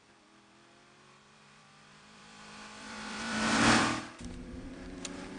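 Sports car engines running: one draws closer, swelling to a loud pass about three and a half seconds in, then cuts off sharply while another engine keeps running steadily.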